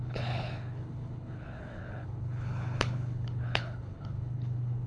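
A person breathing out softly while resting, then two sharp clicks less than a second apart about three seconds in, over a steady low hum.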